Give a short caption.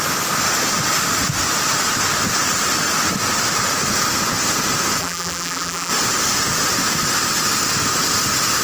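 Rain-swollen river in flash flood, its muddy torrent rushing and churning in a steady, loud wash of water noise.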